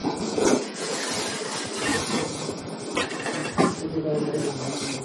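Wet cow-dung, soil and water plaster being smeared by hand over an earthen floor in sweeping strokes: a rough, continuous rubbing and scraping.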